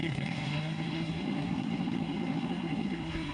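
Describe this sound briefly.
Suzuki 150 outboard motor running on a flushing hose with its propeller spinning, the test run after a lower-unit replacement: it idles, is revved up and back down a few times, and two sharp clacks come in the quieter stretches.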